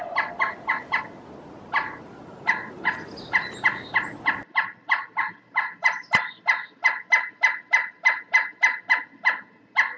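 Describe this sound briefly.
Pileated woodpecker calling.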